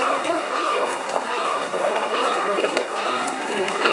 tondatei.de: boulogne, einkaufstraße, akkordeonspieler
Boulogne, France, 30 December 2010, ~17:00